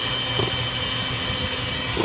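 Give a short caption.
Electric hand mixer beating cake batter in a ceramic bowl, its motor whining steadily.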